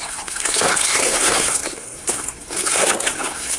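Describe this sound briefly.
Muddy water splashing and sloshing in a basin as a toy gun is swished and scrubbed through it by hand.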